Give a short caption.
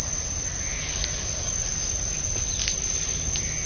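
Insects trilling in one unbroken, high-pitched drone, over a low rumble.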